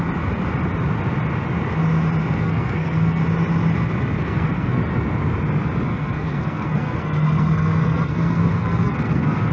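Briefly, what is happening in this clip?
Motorcycle engine running under way at road speed, its pitch stepping up and down a little several times with the throttle, over a steady rush of wind.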